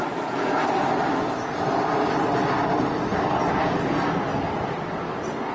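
R46 subway train's wheels rumbling on the rails as it runs away into the distance, with a few swells early on before the sound slowly fades.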